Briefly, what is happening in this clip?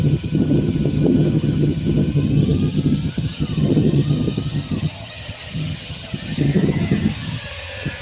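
WLtoys V353 quadcopter's electric motors and propellers whining in flight, the pitch rising and falling as the throttle changes, with wind gusting on the microphone.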